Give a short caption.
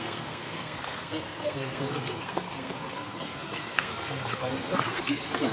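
A steady, high-pitched drone of insects.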